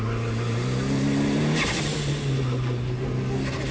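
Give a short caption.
Turbocharged 2.3-litre 4G63 four-cylinder of a 1992 Eagle Talon TSi AWD, heard from inside the cabin, driven hard on an autocross course.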